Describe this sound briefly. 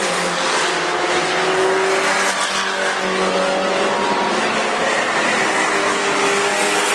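Several mini-truck race engines running hard around a dirt oval, a steady, loud blend of engine notes that rise and fall as the trucks lap.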